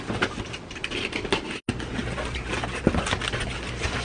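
Box cutter slicing the packing tape on a cardboard parcel, then the cardboard flaps being pulled open: scratchy scraping with a run of small clicks and rustles.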